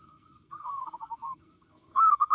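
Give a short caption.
Zebra dove (perkutut) cooing: phrases of rapid, staccato trilled notes, repeated with short pauses between them.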